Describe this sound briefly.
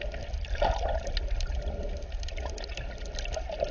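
Underwater sound picked up by a camera submerged in seawater: a steady, muffled low rumble of the water with scattered sharp clicks and crackles.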